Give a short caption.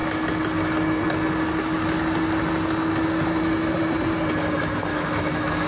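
Garden shredder running steadily.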